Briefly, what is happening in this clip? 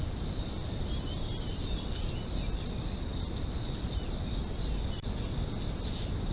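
Night insects calling: a steady high-pitched cricket trill.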